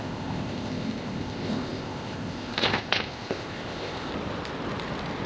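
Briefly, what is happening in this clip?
Wind buffeting the microphone and rolling noise of a bicycle ride over pavement.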